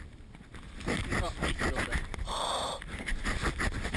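Close breathing and gasps right at a GoPro, mixed with irregular scuffs and knocks as snow sprays onto the camera and it is handled.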